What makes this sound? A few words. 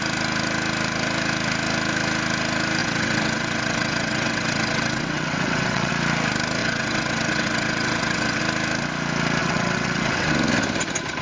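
pressure washer engine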